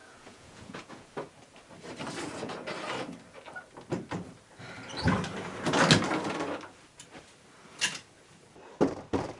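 Someone rummaging in a bedroom closet: rustling of clothes and things being moved, then a run of sharp knocks and clicks near the end.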